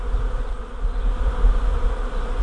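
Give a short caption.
Honeybee swarm buzzing: a dense, steady hum of thousands of bees in flight around a swarm trap box.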